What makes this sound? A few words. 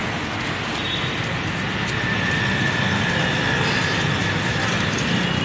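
traffic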